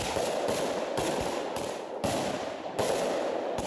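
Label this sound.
fireworks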